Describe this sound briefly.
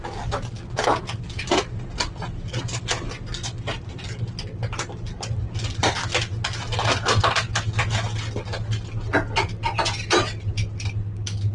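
Plastic bag and bubble wrap crinkling and crackling irregularly as hands unwrap small china pieces, over a steady low hum.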